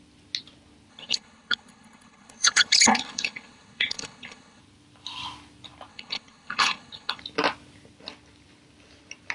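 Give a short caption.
A person chewing sour candy close to the microphone.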